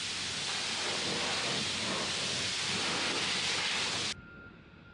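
Self-serve car wash pressure wand spraying water onto a truck: a steady loud hiss that swells a little, then cuts off abruptly about four seconds in. What follows is a much quieter background with a faint steady high whine.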